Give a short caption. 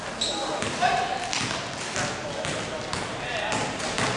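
Basketball game in a large hall: the ball bouncing on the court, with players' voices calling out.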